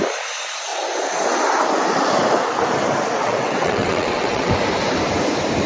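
Ocean surf washing onto a sandy beach, a steady hiss and rumble of breaking waves, with wind buffeting the microphone.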